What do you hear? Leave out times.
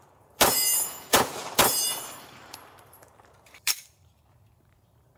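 9mm Glock 17 Gen 1 (P80 replica) pistol fired in a string of shots, with steel targets ringing as the hits land.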